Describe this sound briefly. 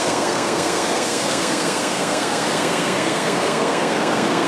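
500 Series Shinkansen pulling in along the platform: a steady, loud rushing of wheels and air that holds at one level throughout.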